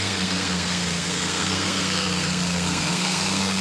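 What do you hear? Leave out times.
Modified pulling tractor's engine at full throttle pulling the sled.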